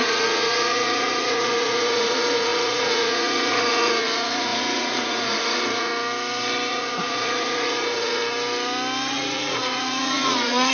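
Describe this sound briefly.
Align T-Rex 700 RC helicopter with 710 mm rotor blades flying: a steady mechanical whine from its rotor and drive.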